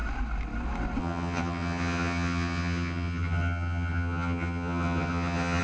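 A car's engine pulling hard through an autocross course, picked up by a camera mounted outside the car, with a heavy wind rumble over the microphone.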